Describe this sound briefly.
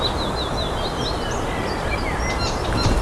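Small birds singing in short, high trills and chirps over a steady background hiss.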